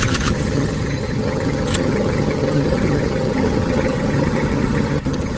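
Safari vehicle's engine idling steadily, a low hum with a haze of noise, while the vehicle stands still for viewing.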